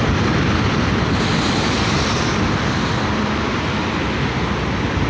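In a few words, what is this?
ocean waves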